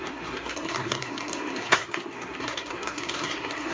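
Plastic candy wrapper crinkling and crackling as it is cut open, with irregular sharp crackles, the loudest about two seconds in. A steady low hum runs underneath.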